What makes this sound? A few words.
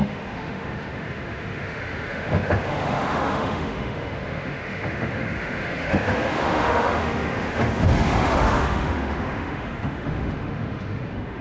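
traffic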